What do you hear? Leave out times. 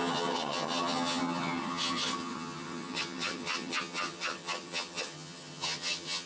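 Edges of small paper cards being rubbed and dabbed along a small ink pad to ink them: faint scraping.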